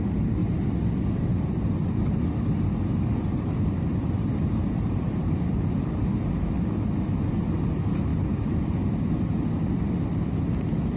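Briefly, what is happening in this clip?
Steady rumble of jet airliner cabin noise, engines and airflow heard from a window seat during the descent.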